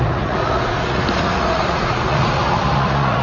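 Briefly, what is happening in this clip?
Road traffic noise.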